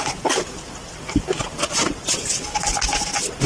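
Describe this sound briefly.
Small foam paint roller rolling wet yellow paint onto a cardboard birdhouse and being loaded in a plastic tub: a faint, sticky crackle of many small clicks and taps.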